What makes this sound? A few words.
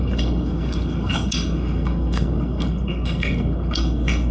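cutlery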